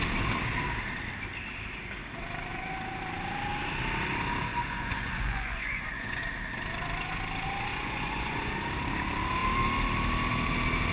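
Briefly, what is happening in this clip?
Rental go-kart engine heard from on board, its pitch rising steadily as the kart accelerates and falling away sharply when the driver lifts for each corner, several times over.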